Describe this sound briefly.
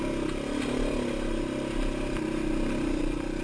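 Dirt bike engine running steadily under load while climbing a rough gravel trail, its pitch shifting a little with the throttle a few times.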